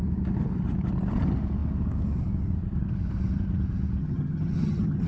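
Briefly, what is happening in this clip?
Harley-Davidson cruiser's engine idling steadily while other motorcycles move off nearby.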